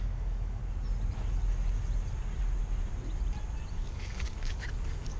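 Wind rumbling on the camera microphone, with a thin steady high-pitched whine from about a second in, and a short run of clicks around four and a half seconds in as the hive frames are worked with a hive tool.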